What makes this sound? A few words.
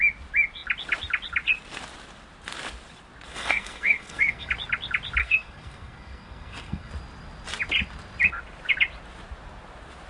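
bird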